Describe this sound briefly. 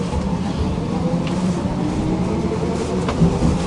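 Tram pulling away from a stop, heard from inside: a steady low hum under the electric traction motors' whine, which rises in pitch as the tram accelerates. Short clicks and knocks come through now and then.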